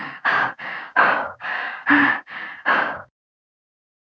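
A young woman breathing rapidly and heavily: each sharp breath in is followed by a softer breath out, about one pair every 0.8 seconds. The breathing stops about three seconds in.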